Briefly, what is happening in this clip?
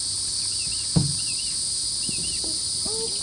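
Steady high-pitched buzz of an insect chorus.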